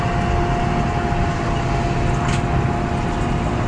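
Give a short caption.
Steady low rumble of a boat's motor running, heard from on board.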